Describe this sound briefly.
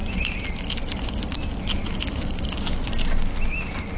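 Gray squirrel eating peanuts close to the microphone: a run of quick, sharp crunching and crackling clicks as it chews through nuts and shells. Small birds chirp in the background over a steady low rumble.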